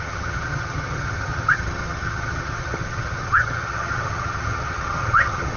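Three short, rising whistle-like chirps about two seconds apart, the middle one loudest, over a faint steady hum and tape hiss.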